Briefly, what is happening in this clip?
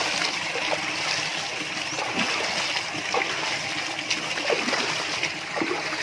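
Feet paddling in swimming-pool water: light splashes and drips, many small ones scattered throughout, over a steady watery hiss.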